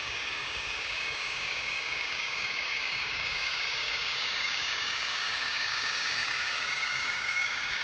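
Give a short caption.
Z scale model locomotives running on the track, a high hiss and whine whose pitch rises and falls as the trains speed up and slow down.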